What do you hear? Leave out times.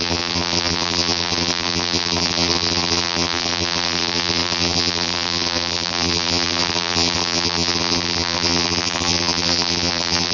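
Fast river water rushing over rocks in rapids, a loud, steady noise with no breaks.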